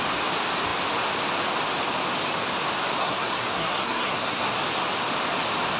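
Heavy typhoon rain falling steadily, an even, constant hiss.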